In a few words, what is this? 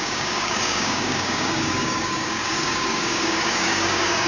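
backhoe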